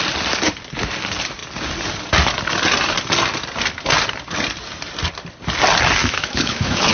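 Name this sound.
fabric rustling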